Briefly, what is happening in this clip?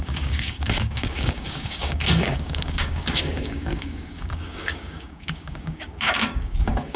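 Hex key turning and being repositioned in the bolts of a bicycle pannier rack while they are tightened: irregular small metallic clicks and scrapes.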